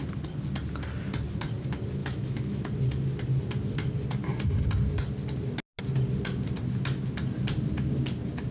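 Wet palms patting and pressing maize-flour dough, shaping a makki ki roti by hand: soft, irregular pats, about three or four a second, over a low steady hum.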